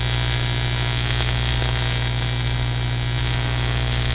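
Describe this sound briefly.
AC TIG welding arc on 6061 aluminum tube, run from a Lincoln Square Wave TIG 175.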